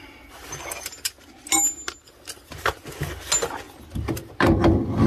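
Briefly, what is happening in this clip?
Hands working a brass three-port valve and its actuator head among copper pipes: scattered clicks, knocks and rubbing of metal parts.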